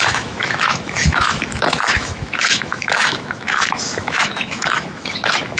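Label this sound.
footsteps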